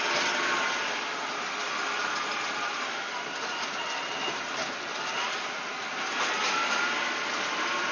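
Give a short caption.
Yanmar YT333 tractor's diesel engine and drivetrain running under way, heard from inside the cab, with several steady whining tones.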